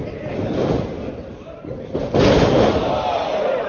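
A wrestler's body hitting the ring mat, one loud thud about two and a half seconds in, with crowd voices shouting around it.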